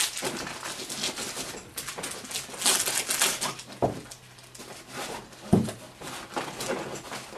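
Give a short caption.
Rustling and handling noise of small items being stuffed into the pockets of a nylon shoulder bag.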